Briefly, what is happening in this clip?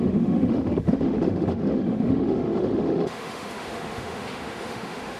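Wind buffeting the camcorder microphone high on a tower lookout gallery.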